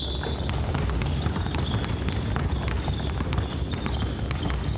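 Quick, irregular taps and thuds on a wooden gym floor: sneakered feet stepping through an agility ladder and basketballs bouncing, over a steady low rumble of a busy gym hall.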